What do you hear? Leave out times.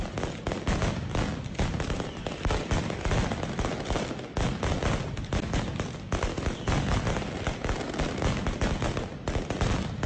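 Mascletà firecrackers going off in a dense, unbroken barrage of rapid bangs, like a continuous machine-gun rattle, very loud throughout.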